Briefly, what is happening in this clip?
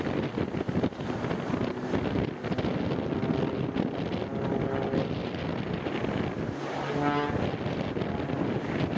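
Extra 300 aerobatic plane's six-cylinder Lycoming engine and propeller droning overhead, its pitch shifting as it manoeuvres.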